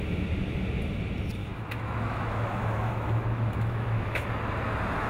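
Steady low rumble of a car on the move, engine and road noise, with a few faint clicks; its character changes about one and a half seconds in.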